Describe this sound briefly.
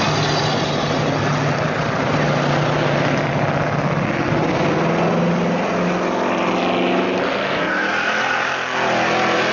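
Classic muscle car engines running as the cars drive by, with a steady exhaust note.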